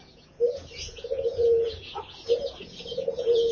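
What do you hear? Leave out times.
A caged tekukur (spotted dove) cooing: repeated long, wavering coo phrases.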